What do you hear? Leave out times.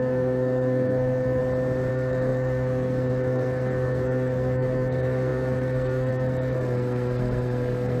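The electric motor and propeller of an E-flite Cessna 150 RC plane in flight, heard from on board.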